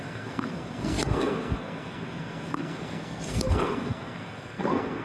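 A tennis ball struck with a racket several times at uneven intervals, each a short sharp pop, over a steady low hum.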